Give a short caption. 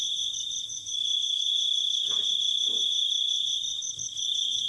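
Crickets trilling in a steady, continuous high-pitched chorus, with occasional faint clicks and rustles close by.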